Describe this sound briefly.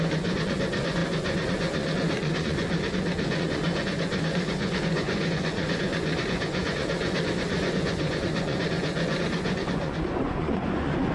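Narrow-gauge steam train running along the line, a continuous rumble and clatter of wheels and running gear heard close to the locomotive.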